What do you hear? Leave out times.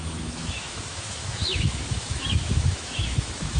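Birds chirping with short, falling notes, over a faint low rumble.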